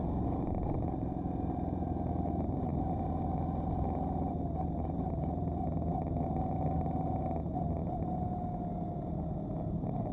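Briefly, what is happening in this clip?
Motorcycle engine running at road speed through bends.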